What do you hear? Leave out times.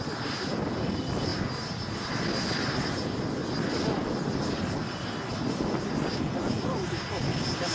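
Helicopter turbine engines running steadily with a thin high whine, under the voices of a crowd.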